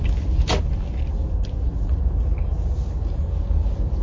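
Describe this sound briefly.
Toyota Corolla driving, heard from inside the cabin: a steady low engine and road rumble.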